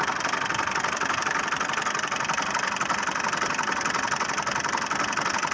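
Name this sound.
tractor engine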